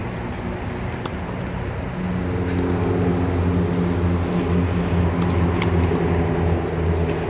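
An engine running steadily with a low-pitched drone, getting louder about one and a half seconds in, with a few faint sharp knocks.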